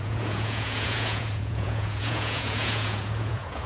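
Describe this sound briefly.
Wind buffeting the microphone and water rushing and splashing along the hull of a boat under way, over the steady low drone of the boat's engine.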